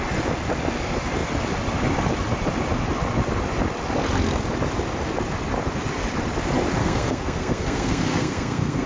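Motorcycle riding along, its engine running steadily under wind rushing over the microphone, with other motorbikes and cars passing close by in traffic.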